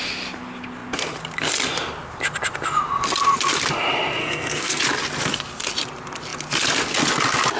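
Packaged fish-head jig lures rustling and clicking as a hand rummages through them in a clear plastic storage bin, with irregular crinkles and clatters of the plastic packs.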